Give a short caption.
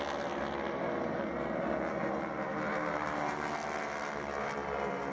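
Radial piston engines of a four-plane formation of SNJ propeller trainers, a steady drone of several engines together as the formation passes overhead.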